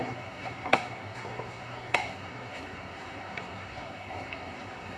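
Spoon clicking and scraping against a plastic bowl as chopped onion, tomato and cabbage are stirred with salt: two sharper clicks about one and two seconds in, then lighter taps.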